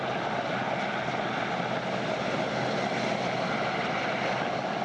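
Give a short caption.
Westland Sea King search-and-rescue helicopter hovering low, its rotors and twin turbine engines giving a steady, unbroken noise.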